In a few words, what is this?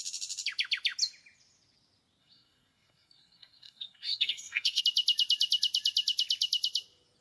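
songbird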